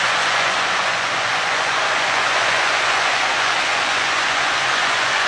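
A steady, even hiss that does not change.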